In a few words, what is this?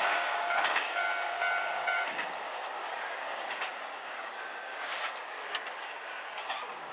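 train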